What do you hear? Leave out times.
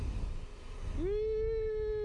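Wind rushing over the chest-mounted camera's microphone as a mountain bike descends a paved road at speed.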